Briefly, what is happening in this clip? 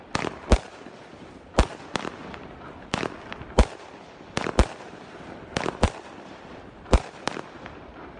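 '3 Little Pigs' consumer fireworks cake firing aerial shots.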